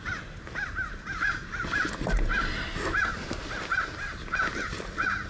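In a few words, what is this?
bird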